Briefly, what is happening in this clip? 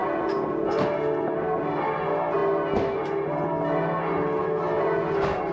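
Church bells ringing in the New Year, several bells pealing together without a break.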